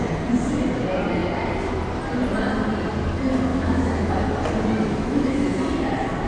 Blvd. Aeropuerto, Cerrito de Jerez Nte., León, Gto., Mexico - Centro comercial Altacia.
Altacia mall.
Walking through the corridors of the mall.
I made this recording on july 24th, 2022, at 12:00 p.m.
I used a Tascam DR-05X with its built-in microphones and a Tascam WS-11 windshield.
Original Recording:
Type: Stereo
Caminando por los pasillos del centro comercial.
Esta grabación la hice el 24 de julio 2022 a las 12:00 horas.